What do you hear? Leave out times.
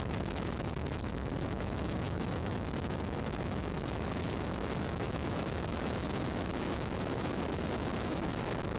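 Steady, unbroken noise of an aircraft in flight, engine and rushing air heard from on board.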